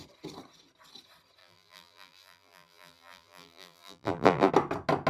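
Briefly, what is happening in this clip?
Paint being stirred in a tin of cellulose paint, the stirrer knocking and scraping around the tin in fast, regular strokes.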